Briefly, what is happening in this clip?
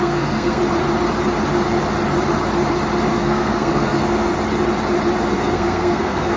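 Silage round baler-wrapper machines running.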